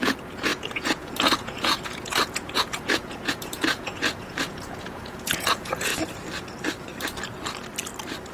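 Close-miked wet chewing of a mouthful of thick, chewy Chinese glass noodles, with irregular smacking clicks about two or three a second and a short lull a little past the middle.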